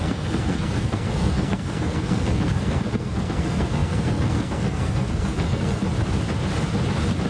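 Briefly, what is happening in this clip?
Rebuilt Bulleid Merchant Navy class three-cylinder Pacific 35028 working hard up a 1-in-60 bank, heard close behind its chimney: a loud, steady exhaust whose beats come too fast to separate, mixed with wheel and running noise and wind on the microphone.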